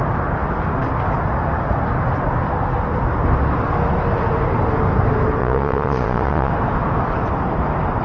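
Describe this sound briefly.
Steady rumble of passing road traffic.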